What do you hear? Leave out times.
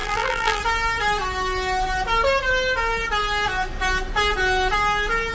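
A coach's multi-tone 'telolet' horn playing a tune: a string of held notes stepping up and down in pitch without a break.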